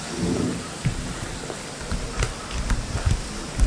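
A hand mixing thick rava (semolina) batter in a stainless steel bowl: irregular soft thuds and squishing as the batter is worked after Eno and water have been added.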